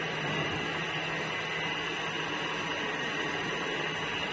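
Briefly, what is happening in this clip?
Steady whirring of workshop machinery, an even noise with a faint steady hum, holding level with no breaks.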